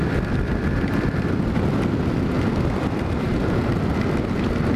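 Steady rush of wind over a motorcycle rider's camera microphone at about 90–100 km/h, with the bike's running noise underneath.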